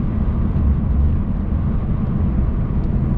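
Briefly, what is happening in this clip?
MAN TGX truck's diesel engine holding a steady cruise, heard from inside the cab as an even low drone mixed with tyre and road noise.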